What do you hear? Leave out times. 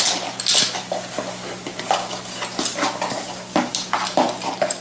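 A measuring spoon scraping and tapping inside a cardboard box of baking soda as it is scooped.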